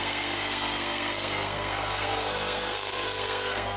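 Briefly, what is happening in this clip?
Electric motor running steadily with a buffing wheel on its shaft, as an anodized aluminium motorcycle footstep is pressed against the spinning wheel to polish it, giving a steady rubbing hiss over the motor hum.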